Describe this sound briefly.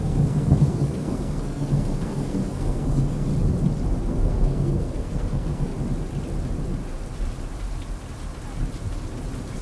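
Heavy rain falling steadily through a thunderstorm.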